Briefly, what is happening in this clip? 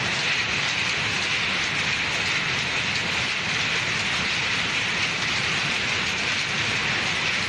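Textile mill machinery running: a loud, continuous mechanical clatter that stays steady throughout.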